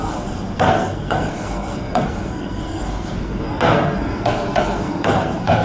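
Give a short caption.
Marker pen writing on a whiteboard.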